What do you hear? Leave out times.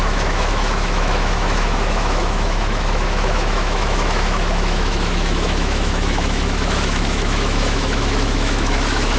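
Water rushing and pouring through a canal lock, with a narrowboat's engine running steadily underneath as a low hum.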